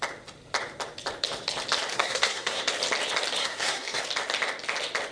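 Audience applauding: a few scattered claps at first, building into steady applause about one and a half seconds in, then dying away at the end.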